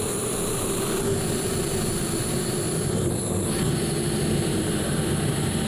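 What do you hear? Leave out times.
Bede BD-5J micro jet's small Microturbo turbojet heard from inside the cockpit: a steady whine over wind rush.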